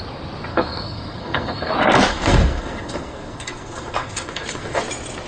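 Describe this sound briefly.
Front door being handled and opened: three sharp clicks.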